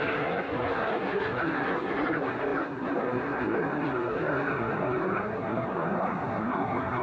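Red Arrows' BAE Hawk jets flying a formation display: a steady jet rush with no distinct events.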